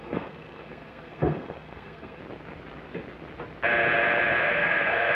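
A few light knocks and clicks of objects handled on a kitchen counter. About three and a half seconds in, an electric buzzer sounds once, a steady buzz of nearly two seconds that starts and stops abruptly.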